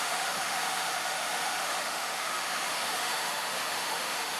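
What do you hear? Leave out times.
Self-igniting handheld gas torch burning with a steady hiss as it heats a copper ground wire.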